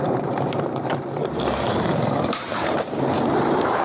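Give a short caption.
Skateboard wheels rolling over concrete.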